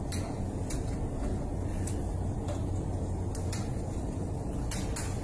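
Steady low hum of running refrigeration machinery, with a few light clicks scattered through.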